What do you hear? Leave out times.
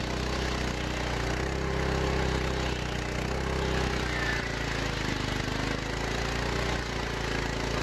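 Table saw with a large circular blade ripping santol-wood planks into boards: a steady, loud machine drone that dips in pitch a few times as the blade cuts.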